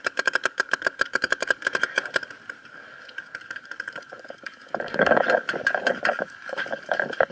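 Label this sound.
paintball marker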